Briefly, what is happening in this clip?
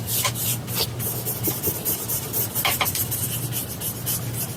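Blending stump rubbing and scratching over charcoal on drawing paper: faint, scattered strokes.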